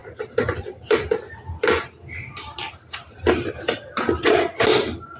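Small screwdriver working the battery-cover screw of a plastic toy, with the hard plastic case handled and set down: a run of irregular sharp clicks and taps.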